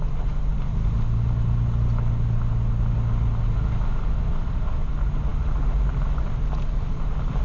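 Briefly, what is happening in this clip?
A Toyota FJ Cruiser's V6 engine and tyres heard from inside the cabin while it is driven along a dirt forest track.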